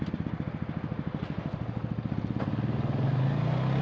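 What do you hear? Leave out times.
Honda ATV engine running as the quad is ridden, its pitch climbing and falling several times with the throttle.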